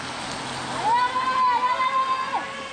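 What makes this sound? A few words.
crowd shouting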